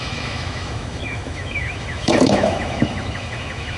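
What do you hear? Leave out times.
A wild turkey gobbler flogging a turkey decoy.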